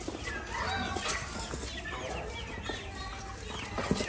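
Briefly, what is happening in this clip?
A flock of young chickens clucking and cheeping as they crowd a feed dish, many short high calls overlapping one another.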